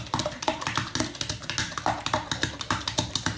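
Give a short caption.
A puppy splashing with its front paw in its water bowl.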